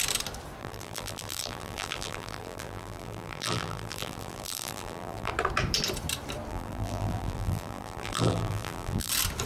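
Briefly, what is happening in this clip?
Metal hand tools clinking and clicking: a socket wrench worked on a car's wheel bolts and sockets handled from a socket rail, with scattered clicks and a few sharper metal knocks.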